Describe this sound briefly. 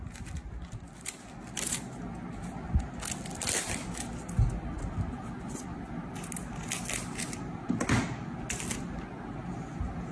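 Clear plastic tape being handled over a paper cut-out: pressed down, smoothed and folded, with scissors cutting the tape. Irregular sharp crackles and clicks.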